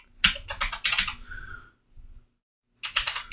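Typing on a computer keyboard: a run of quick key clicks that breaks off for about a second past the middle, then picks up again.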